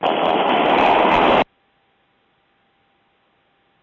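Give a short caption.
Noise of an MH-60 Jayhawk helicopter in flight, heard through the crew's radio intercom as a steady rush that switches on and off sharply as the microphone opens and closes.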